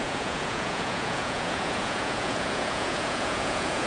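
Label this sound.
river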